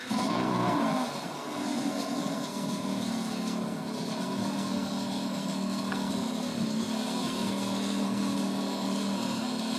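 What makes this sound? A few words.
car engine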